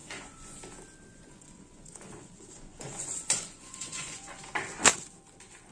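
Macaw shifting about on the edge of a wooden board: scattered small taps and feather rustles, with one sharp click about four and a half seconds in and a few faint short peeps.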